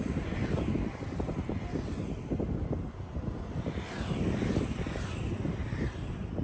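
Steady low rumble of a moving vehicle, with uneven buffeting noise.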